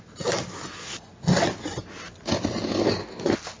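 Cardboard shipping box being unpacked: packing tape ripped off and flaps scraped open, then bubble wrap rustling as a wrapped item is pulled out. A sharp tap near the end is the loudest sound.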